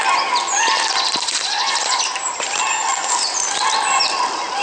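Wild birds calling: repeated honks of geese, with short high chirps and whistles of songbirds over them. Scattered rustles of footsteps through dry grass and leaf litter.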